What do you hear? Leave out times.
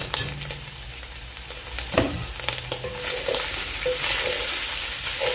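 Boiled mutton mince going into hot oil and browned onions in an aluminium pot, sizzling as it is stirred, with a few sharp knocks against the pot.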